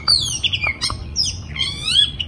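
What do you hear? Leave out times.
Many small birds chirping and tweeting over one another without a break.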